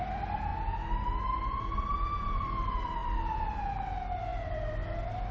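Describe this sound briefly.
Emergency-vehicle siren wailing slowly.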